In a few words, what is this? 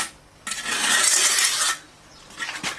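marker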